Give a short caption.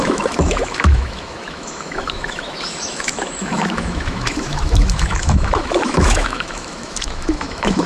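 Double-bladed kayak paddle strokes.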